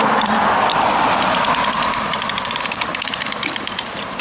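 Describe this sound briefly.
Small child's push tricycle rolling along a concrete sidewalk: its hard wheels and frame give a steady rattle with many quick clicks and knocks.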